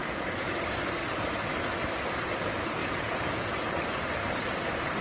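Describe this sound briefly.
Water pouring over a small stepped weir into a shallow stream: a steady, even rushing.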